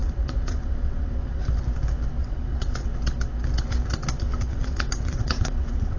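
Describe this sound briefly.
Computer keyboard keys clicking as a line of text is typed, in quick irregular runs of keystrokes over a low steady hum.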